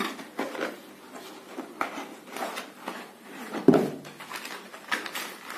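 Cardboard gift box being opened and handled: flaps and an inner paper box rubbing and tapping in scattered rustles and clicks, with one louder knock a little under four seconds in.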